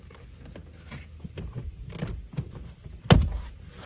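Plastic lower-dash switch panel of a 5th-gen Toyota 4Runner being pushed back into the dashboard: rustling and scraping of plastic and tucked-in wires with small clicks, then one sharp snap about three seconds in as the panel clips home.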